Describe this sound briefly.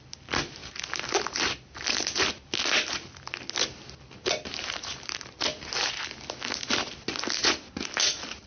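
Hands squeezing, folding and pulling a large mass of glossy gold slime mixed with white fluffy slime, giving irregular sharp pops, clicks and crackles.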